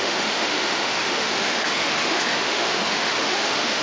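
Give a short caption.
Steady outdoor background hiss.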